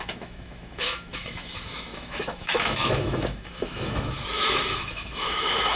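A trading card in a soft plastic penny sleeve being handled and slid against a rigid plastic top loader. There is a sharp tap about two and a half seconds in, then scraping and rustling of plastic.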